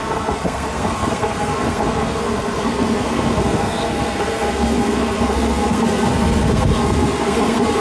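Bulldozer's diesel engine running under load with irregular metallic clanks and knocks; it grows louder about halfway through and is loudest around three-quarters of the way in.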